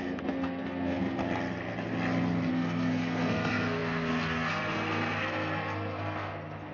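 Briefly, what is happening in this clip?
Jet aircraft engines. First an airliner's engine whine rises in pitch over gusting wind noise.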